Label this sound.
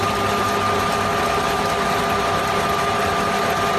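lathe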